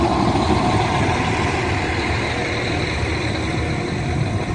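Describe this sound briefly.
Irish Rail 22000 Class diesel multiple unit moving slowly past.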